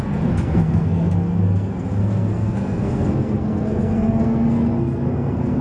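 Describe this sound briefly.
Interior sound of a MAZ 103 city bus with a manual gearbox driving along: a steady engine drone with road noise.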